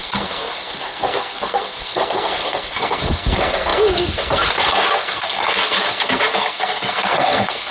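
Chicken thighs sizzling on the grate of a kamado-style grill, a steady hiss of fat cooking, with short clicks and scrapes of metal tongs on the grate as the pieces are handled.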